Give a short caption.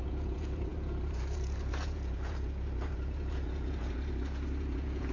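Porsche 981 Spyder's 3.8-litre flat-six idling steadily.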